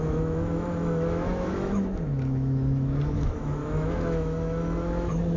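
Suzuki Swift rally car's engine heard from inside the cabin, running hard under load. Its pitch drops about one and a half seconds in and climbs back about a second and a half later.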